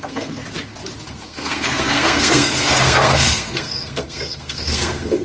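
Domestic fancy pigeons cooing in a loft, with a louder rustling burst from about one and a half to three seconds in.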